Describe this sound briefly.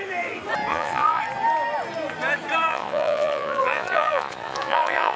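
Crowd of people, with many voices talking and calling out at once.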